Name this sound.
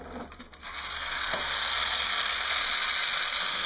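electric motor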